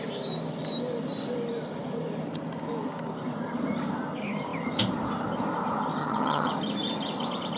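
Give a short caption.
Wild songbirds singing over a steady low background noise: high phrases that repeat several times, among them short fast trills, with a few isolated sharp knocks.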